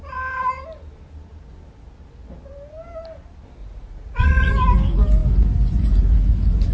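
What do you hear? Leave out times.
Domestic cat meowing.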